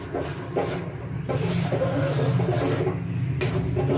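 A flat spatula scraping and stirring thick rice-flour and palm-pulp batter around a steel pan, in a series of rasping scrapes, over a low steady hum. The batter is kept moving over a low flame so that it does not stick to the bottom.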